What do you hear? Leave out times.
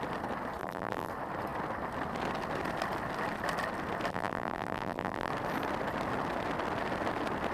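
Mountain bike rolling fast down a gravel road: a steady rush of tyre noise on the gravel mixed with wind on the camera's microphone.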